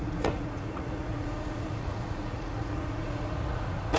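Mercedes Sprinter rear cargo door latch clicking open about half a second in, then a second sharp latch click near the end as the other rear door is released, over a steady low hum.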